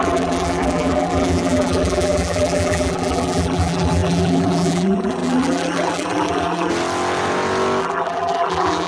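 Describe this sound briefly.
Drag-race car engines revving at the starting line.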